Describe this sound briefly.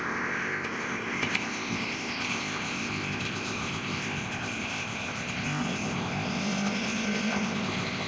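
A small tractor's engine running steadily.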